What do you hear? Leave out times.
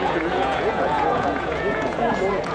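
Many voices of a spectator crowd talking and calling out over one another, steadily and fairly loud, with no single voice standing out.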